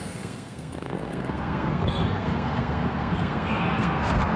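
Road traffic noise with vehicle engines running, growing louder about a second in.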